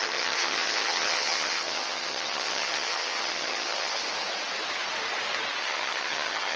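A small rocky creek running over stones and little cascades: a steady rush of water, a little louder in the first two seconds.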